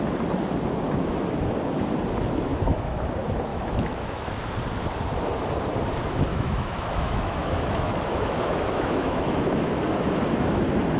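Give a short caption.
Whitewater river rapids: a steady, loud rush of churning water around a kayak, heard from right at the water's surface.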